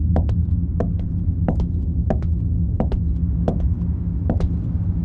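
Sharp ticks at a steady pace, about three every two seconds with fainter ticks between, over a steady low hum.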